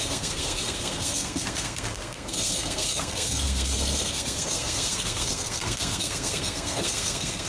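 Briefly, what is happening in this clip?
Felt-tip marker scratching faintly across flip-chart paper in handwriting strokes.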